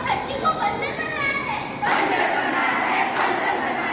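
Children's voices in a hall: one young performer declaiming loudly, then about halfway through a group of children shouting out together, with a sudden loud noisy burst at the start of the shout.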